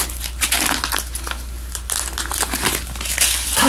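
A dog-treat bag crinkling and rustling in irregular crackles as it is handled.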